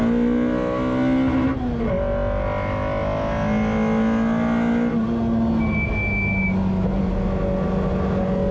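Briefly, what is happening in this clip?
Car engine at full throttle round a race circuit, heard from inside the cabin: the note climbs through each gear and drops at the shifts.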